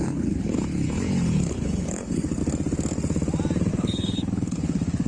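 Motorcycle engines running at low speed close by, a steady fast throb from the bikes riding slowly in a group. A brief high beep sounds about three and a half seconds in.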